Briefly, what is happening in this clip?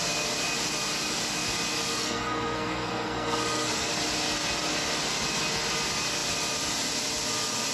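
Lägler Hummel drum floor sander running steadily, its motor humming and whining.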